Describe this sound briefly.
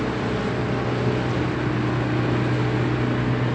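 Engine of a small open motor workboat running at speed as it passes close by.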